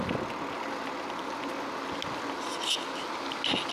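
Steady rolling noise of a bicycle ridden on a paved road, tyre hum mixed with wind on the microphone, with a few sharp clicks or rattles near the end.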